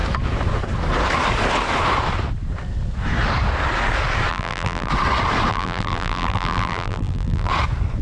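Wind buffeting the microphone of a skier's body-mounted camera during a steep descent, with the hiss of skis skidding and scraping through snow in two long stretches, broken by a short lull about two and a half seconds in.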